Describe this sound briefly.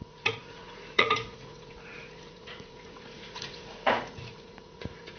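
Metal ladle clinking and scraping against the inside of a clay pot while scooping out braised cabbage and meat: a handful of separate sharp clinks.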